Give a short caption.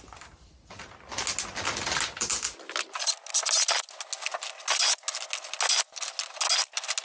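Cordless drill driving a bench wire-stripping machine in a few short runs as copper cable is fed through.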